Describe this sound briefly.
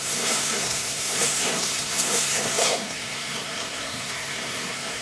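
Laser tube-cutting machine cutting a steel rectangular tube: a steady hissing sizzle from the assist gas jetting through the cut.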